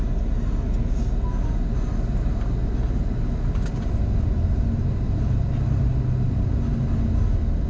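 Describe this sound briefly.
Diesel bus engine idling at close range, a steady low rumble.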